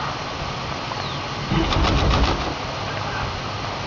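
Horse snorting: a short fluttering blow through the nostrils, about two seconds in and lasting under a second.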